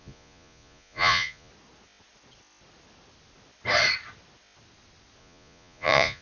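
A man's paced qigong breathing: three short breaths, evenly spaced about two and a half seconds apart, against near silence.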